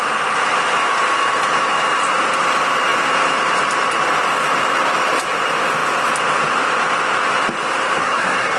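Sport-fishing boat's engine running steadily underway, a loud drone mixed with rushing wake water.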